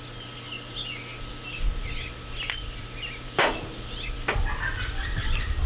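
Small birds chirping in the background, with a few sharp clicks and knocks of spice jars being handled and set down; the loudest knock comes about three and a half seconds in.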